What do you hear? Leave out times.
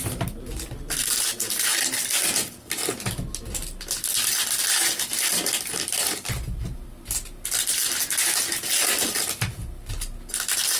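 Foil trading-card pack wrappers crinkling and tearing in repeated short bursts as packs are handled and ripped open by hand.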